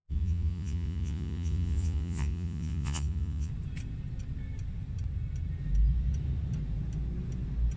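Car cabin sound in traffic: a steady low rumble from the engine and road. Over it runs an even ticking about two to three times a second, with a couple of sharper clicks about two and a half seconds in.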